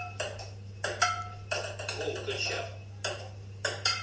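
A table tennis ball in a quick rally, struck back and forth with improvised household bats and bouncing on a wooden kitchen table: a fast, uneven run of sharp clicks, several with a short ringing tone.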